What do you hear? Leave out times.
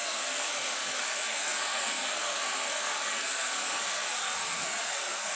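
Handheld hair dryer running steadily, a rush of air with a thin whine, blowing into a wet dog's long coat.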